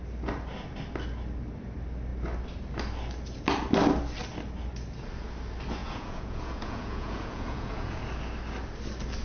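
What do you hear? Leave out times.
Leatherworking hand tools handled on a wooden workbench: light scrapes and taps.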